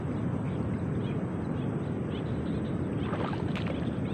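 Steady outdoor background noise in an open grassy field, with faint high chirps repeating every half second or so and a brief louder rustle about three and a half seconds in.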